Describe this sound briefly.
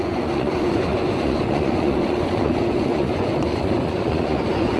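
Kawasaki jet ski engine running at a steady pitch while underway, a constant drone mixed with rushing wind and water noise.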